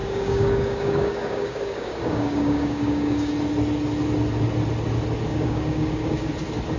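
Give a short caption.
A GO Transit bus heard from inside while cruising on the highway: a steady engine and road rumble.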